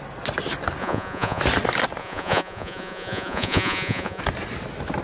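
Handling noise inside a car: scattered clicks, knocks and rustling.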